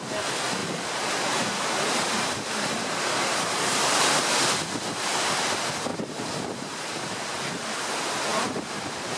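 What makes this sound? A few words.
wind and waves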